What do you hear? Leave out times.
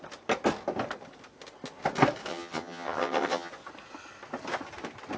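Irregular scraping, bumping and knocking of a 5000 BTU window air conditioner's casing as it is shuffled and pushed into a tight wooden cabinet opening.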